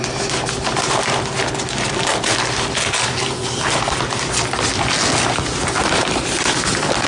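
Newspaper crinkling and rustling as it is unwrapped and handled, with irregular sharper crackles and a little tearing.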